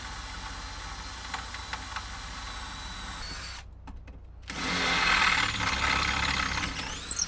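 Cordless drill boring a small pilot hole through a narrowboat's steel door. It stops briefly about three and a half seconds in, then drills on louder into the metal and winds down near the end.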